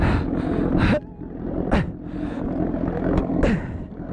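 A superbike engine runs steadily near idle, with several short breathy gasps from people straining to move the bike.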